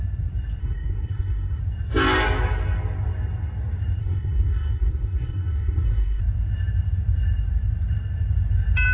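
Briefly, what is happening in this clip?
Diesel freight locomotive's air horn sounding over the steady low rumble of the train.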